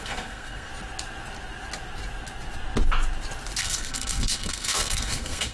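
Topps trading cards being shuffled through by hand, the cards sliding and flicking against each other. It is faint at first, then comes in several short, sharp rasps from about halfway in, the loudest shortly before the end.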